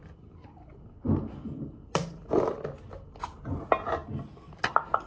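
A metal tin of cat food handled and its ring-pull lid worked open: a string of sharp metallic clicks and knocks, the quickest cluster near the end.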